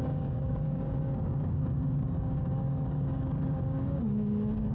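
Big-turbo BMW M140i straight-six engine running at a steady, even pitch, heard from inside the cabin while cruising. About four seconds in, the note steps down to a slightly lower pitch.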